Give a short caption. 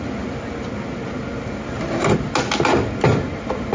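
Steady background hum.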